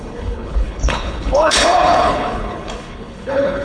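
Longsword bout: feet thudding on a wooden sports-hall floor as the fencers close, then a sharp strike about halfway through, overlapped by a loud shout. A shorter shout follows near the end.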